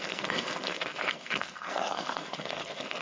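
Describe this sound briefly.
Thick stew bubbling in a cast-iron Dutch oven: a steady crackle of small pops and spits.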